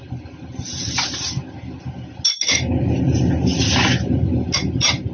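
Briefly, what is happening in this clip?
A metal spoon is set down with a sharp clink on a ceramic plate after scooping avocado.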